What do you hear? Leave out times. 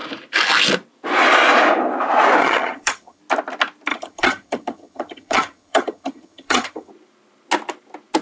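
Mini magnetic balls clicking as they snap onto one another, with bursts of rattling and scraping as clusters of balls are pushed and slid together.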